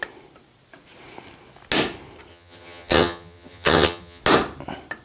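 Hand hammer striking a punch set on a red-hot half-inch round steel bar on the anvil, driving in a dimple: five sharp blows, unevenly spaced, each with a short metallic ring.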